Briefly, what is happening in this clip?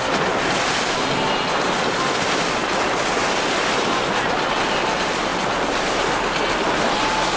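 Steady rush of waves and wind buffeting the microphone, with a low drone of boat engines underneath.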